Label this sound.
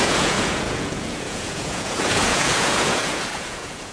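ocean waves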